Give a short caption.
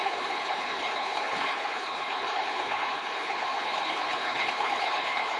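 Large Liebherr mobile crane's diesel engine running steadily under load as the crane swings the turntable span.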